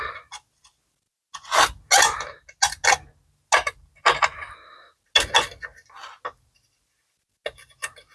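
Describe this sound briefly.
Small hand tool scraping and picking caked grime off a metal exhaust heat shield.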